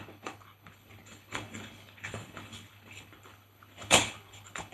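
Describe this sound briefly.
Cardboard and wooden craft sticks being handled on a tabletop: scattered light taps, scrapes and rustles.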